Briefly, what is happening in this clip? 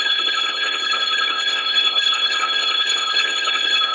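Level-crossing warning bell ringing continuously with a fast, even trill.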